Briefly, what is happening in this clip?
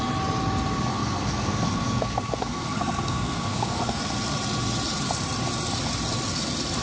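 BLOHM Precimat CNC creep-feed grinder running, with coolant spraying over the grinding wheel and workpiece. The sound is a steady hum and a few steady tones under a constant hiss.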